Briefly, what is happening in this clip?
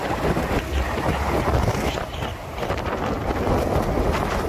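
Wind buffeting the microphone of a moving motorcycle, with the bike's engine running steadily underneath.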